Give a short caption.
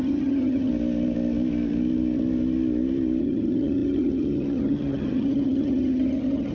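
Dirt bike engine running under load on a trail ride, the pitch rising and falling as the throttle opens and closes.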